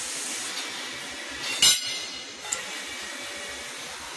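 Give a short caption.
Han Jie HC-380LR CNC tube bending machine working with its loading robot.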